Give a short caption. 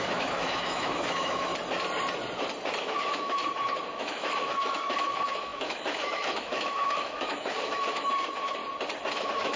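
Sri Lanka Railways Class S12 diesel multiple unit passing close by, its wheels clattering over the rail joints.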